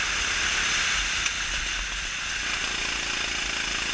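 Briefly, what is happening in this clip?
A 390cc single-cylinder four-stroke kart engine running hard at speed, its pitch dipping and climbing back a few times as the kart slows for corners and accelerates out. Strong wind noise on the onboard microphone runs under it.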